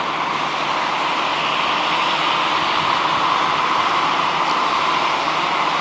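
Renfe electric multiple unit rolling slowly into a station: a steady mechanical rush of its running gear and equipment, a little louder in the second half as it comes closer.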